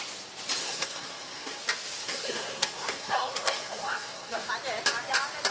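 Noodles frying on a flat griddle, a steady sizzle, while a metal spatula scrapes and clacks against the hot plate in quick sharp strokes.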